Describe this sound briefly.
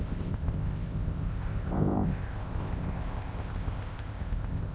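Wind rushing over the camera's microphone under an open parachute canopy.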